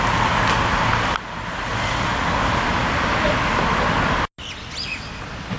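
Steady outdoor background rumble, broken by a sharp click about a second in. A moment of dead silence follows near the end, after which the background is quieter and a few faint bird chirps come through.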